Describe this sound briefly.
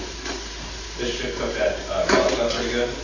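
A utensil stirring and scraping food that sizzles in the hot stainless steel inner pot of an Instant Pot, just switched off.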